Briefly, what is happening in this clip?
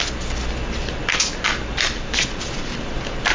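Tarot cards being shuffled and handled.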